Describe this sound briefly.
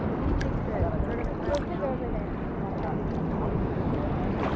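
Small sea waves sloshing and lapping against a camera held at the water's surface, with wind on the microphone.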